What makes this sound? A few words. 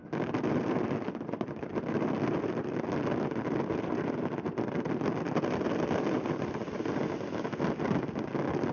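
fireworks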